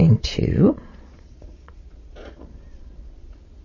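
A brief wordless vocal sound lasting under a second at the start, then faint scratchy rustling of yarn being pulled and worked over a crochet hook.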